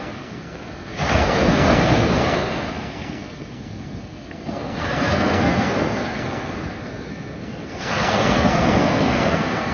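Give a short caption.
Small sea waves breaking in the shallows and washing up the sand.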